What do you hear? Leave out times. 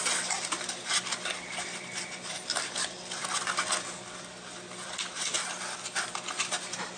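Light laser-cut balsa and plywood model-aircraft parts clattering and clicking against each other and the table as they are handled and pressed together, in irregular spells of rattling.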